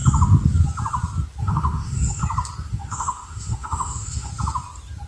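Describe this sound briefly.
Forest wildlife.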